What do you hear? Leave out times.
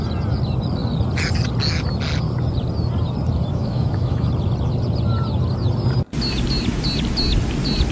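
Many birds chirping and calling together, short high notes overlapping one another over a steady low background noise.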